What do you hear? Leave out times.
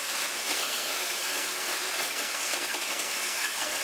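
Hand-held stick blender with a whisk attachment running steadily at one speed, its motor humming evenly as it whisks a thin custard mixture of milk, starch and eggs smooth in a plastic jug.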